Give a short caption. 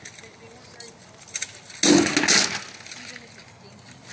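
Sharp clacking blows of SCA rattan weapons striking wooden shields and steel armour during an armoured bout, in quick bursts of two to four hits with short pauses between.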